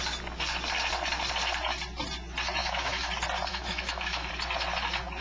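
Irregular rattles and clicks over a steady hiss as a heavy timber hanging from chains is handled and lowered into position.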